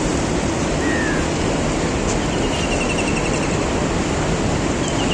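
Steady rushing of the flood-swollen Ganga river. A bird calls faintly over it: a short falling note about a second in, then a quick run of repeated chirps around three seconds in and again near the end.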